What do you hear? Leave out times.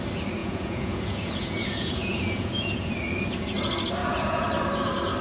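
Dawn chorus of many songbirds, with overlapping chirps and whistles throughout over a steady low background rumble.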